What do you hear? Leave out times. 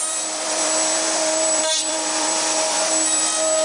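A few light handling clicks.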